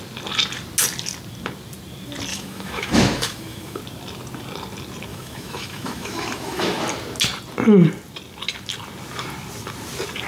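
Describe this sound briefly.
Close-miked mouth sounds of someone eating noodles: wet chewing, lip smacks and slurps, scattered and irregular.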